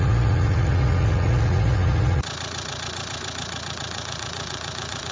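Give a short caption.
Bitelli BB632 asphalt paver's Deutz diesel engine idling steadily.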